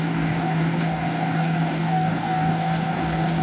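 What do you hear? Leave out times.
TAFE 5900 DI tractor's diesel engine running steadily under load, pulling an 18-disc harrow through dry soil in first high gear at about 1800 rpm.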